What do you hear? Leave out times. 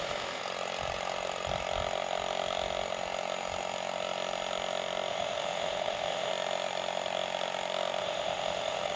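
Rock drill boring into rock, running steadily under load with a constant whine.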